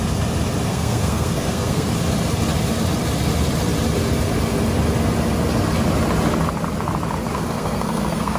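John Deere S670 combine running under load while harvesting soybeans, a steady engine and threshing drone heard up close. About six and a half seconds in, a fast rattling joins in as the header passes near.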